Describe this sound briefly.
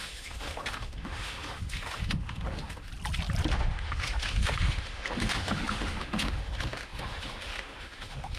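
Wooden paddle strokes splashing and water sloshing beside a small outrigger canoe, with wind buffeting the microphone.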